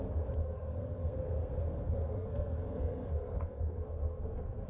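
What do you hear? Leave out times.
Steady low rumble of wind buffeting a bicycle-mounted GoPro's microphone while riding, mixed with tyre noise on the road.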